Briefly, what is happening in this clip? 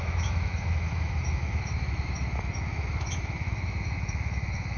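Evening insect chorus: crickets chirping steadily in one high band, with a few sharp high ticks, over a steady low rumble.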